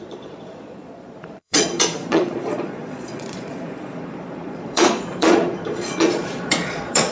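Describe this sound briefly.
Dry whole spices such as star anise, and small steel utensils, clinking and knocking against a steel kadhai as they are tipped in and roasted: a long run of sharp, irregular clinks.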